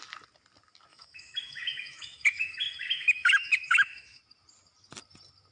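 Stripe-throated bulbul singing one quick phrase of short stepping notes, about three seconds long, with several sharp loud accents in its middle. A faint high steady tone runs behind it.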